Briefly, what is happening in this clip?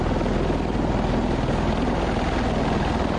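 An MV-22B Osprey tiltrotor's twin turboshaft engines and proprotors running loudly with a steady, rhythmic rotor beat.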